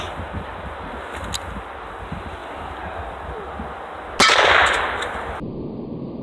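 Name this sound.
revolver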